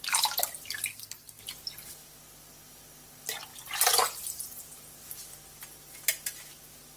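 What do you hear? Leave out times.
Oden ingredients dropped one at a time into a clay pot of dashi broth.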